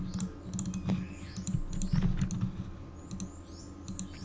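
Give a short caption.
Computer keyboard typing and mouse clicking.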